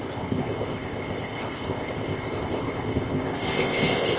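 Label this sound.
bird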